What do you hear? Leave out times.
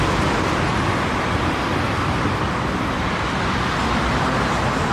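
Steady road traffic noise from cars passing on a busy street.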